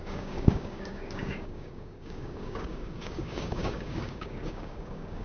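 Cotton bed sheet rustling as it is spread and tucked over a mattress, with scattered small ticks and one sharp knock about half a second in.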